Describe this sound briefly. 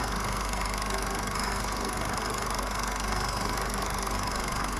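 Film projector running: a steady mechanical whir with a constant low hum underneath.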